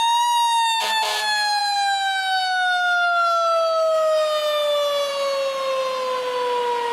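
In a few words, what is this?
siren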